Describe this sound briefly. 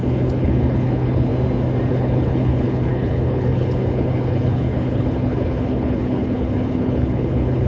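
Steady drone of a single-engine light aircraft's piston engine and propeller, heard from inside the cabin in flight, with a constant low hum and an even rushing noise.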